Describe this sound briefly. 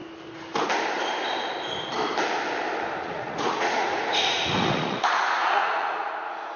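A squash rally.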